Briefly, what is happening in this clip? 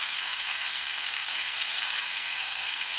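Power drill running at a steady speed with a high-pitched whine, spinning a phaco tip in gauze during polishing.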